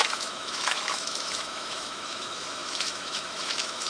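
Bare hands squelching and mashing a wet mix of grated beetroot, rice and black beans in a plastic bowl, with a few short squishes over a steady background hiss.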